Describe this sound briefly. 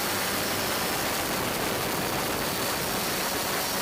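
S550 hexacopter's six brushless motors and propellers whirring in flight, heard from the onboard camera with wind noise on its microphone.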